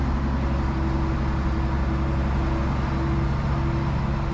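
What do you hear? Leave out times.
Heavy truck's diesel engine running at a steady cruise, heard from inside the cab with the side window down, over tyre and wind noise.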